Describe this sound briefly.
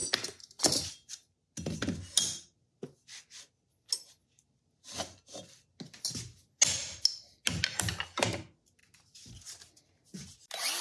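Cordless angle grinder with a flap disc grinding metal.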